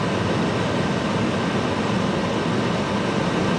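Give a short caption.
Steady flight-deck noise of a Boeing 757-200ER on final approach: a loud, even rush of air and engine sound with a thin high whine running through it.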